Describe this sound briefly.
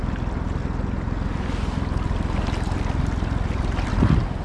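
Steady low hum with wind and water noise aboard a small fishing boat on a river.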